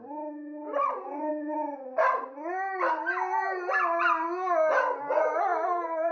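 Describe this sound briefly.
An Alaskan Malamute and a smaller dog howling together, their long howls overlapping and wavering up and down in pitch.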